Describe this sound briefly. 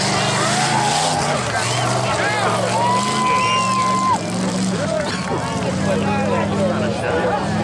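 Engines of lifted mud-bog trucks running hard through a mud pit, loud throughout, with the chatter of a crowd of spectators. In the later part an engine climbs steadily in pitch.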